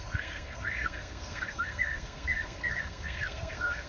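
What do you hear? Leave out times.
A bird chirping: a quick run of short, repeated chirps.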